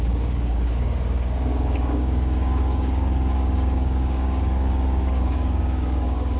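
Utility vehicle engine running steadily while driving over a wet field, heard from inside the cab; the engine note shifts up slightly about a second in. A few faint ticks sound over it.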